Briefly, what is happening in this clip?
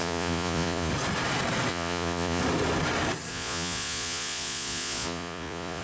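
Toilet paper rewinding and band saw cutting line running, a loud steady machine noise with hiss.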